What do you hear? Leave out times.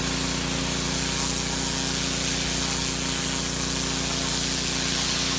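Pressure washer spraying a dirty brick wall through a turbo nozzle: a steady hiss of water striking the brick over the continuous hum of the machine's motor and pump.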